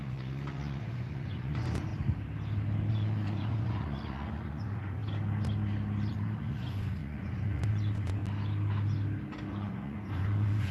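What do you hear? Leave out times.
Steady low engine hum, as of a motor vehicle idling, with a couple of brief dips in level.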